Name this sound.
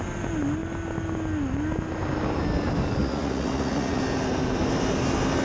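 engine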